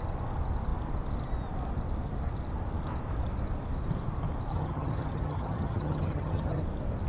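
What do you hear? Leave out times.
Night insects chirping in a steady, evenly pulsing rhythm over a low steady rumble.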